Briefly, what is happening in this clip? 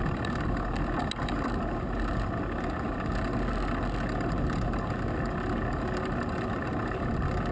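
Steady rumble of wind and road noise from a bicycle moving along a paved street.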